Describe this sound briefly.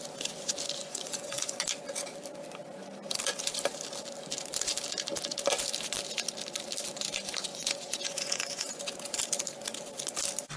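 Thin soda-bottle plastic being handled and pressed into place.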